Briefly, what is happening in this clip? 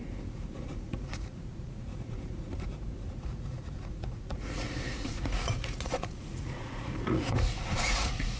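Pages of a Bible being turned and the book handled.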